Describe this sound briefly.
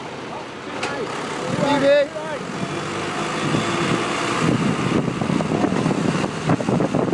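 John Deere 2030 tractor engine running steadily as it tows a trailer along the road, with tyre and road noise.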